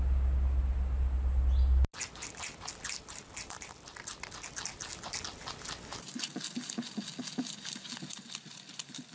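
A low steady hum stops abruptly about one and a half seconds in. It gives way to a rapid, irregular run of small crisp clicks and crunches: a wild rabbit chewing grass.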